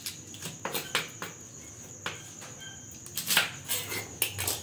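Knife cutting bok choy on a round wooden chopping board: a string of irregular sharp knocks and taps, with a steady high-pitched whine throughout.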